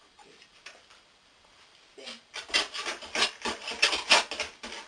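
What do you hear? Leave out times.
A Labrador's claws and paws tapping and scraping on a homemade wobble board as it steps on and the board rocks on its curved base. The clicks come quick and irregular.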